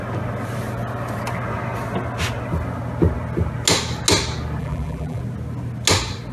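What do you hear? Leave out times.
Torque wrench on a rear wheel hub nut being pulled up to 160 foot-pounds.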